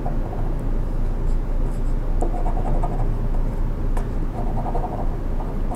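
A coin scratching the silver coating off a paper lottery scratch-off ticket, in a few short bursts of scratching with pauses between them.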